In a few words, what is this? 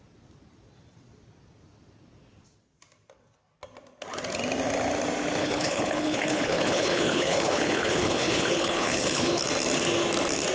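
hand mixer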